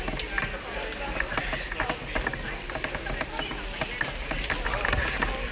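Indistinct chatter of people in a hall, no words clear, over a steady low hum, with many scattered sharp clicks and knocks.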